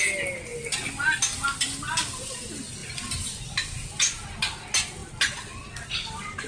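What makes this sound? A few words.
griddle cooking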